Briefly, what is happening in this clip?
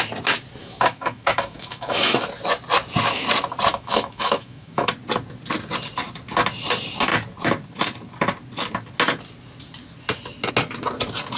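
Irregular plastic clicks, taps and knocks from hands working on the bottom case of a Dell Studio 1535 laptop as it is taken apart, with a few louder knocks among them.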